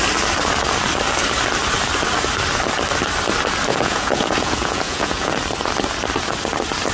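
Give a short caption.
Spring rain falling, with many close drops tapping irregularly on surfaces.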